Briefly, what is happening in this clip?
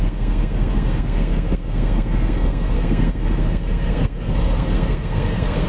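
Helicopter engine and rotor noise heard from inside the cabin: a loud, steady drone with a faint high whine running through it.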